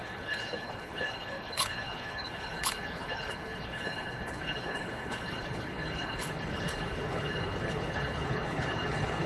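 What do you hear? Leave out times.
Amtrak passenger train of stainless-steel Amfleet coaches rolling past.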